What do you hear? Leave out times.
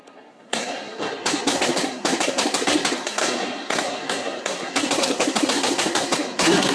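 Royal Fireworks Mega Cakebox, a 238-shot fireworks cake, firing.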